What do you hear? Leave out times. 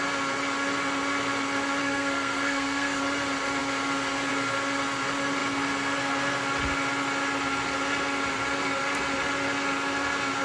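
Silver Crest heavy-duty blender running steadily, its motor whining as it blends a runny cake batter.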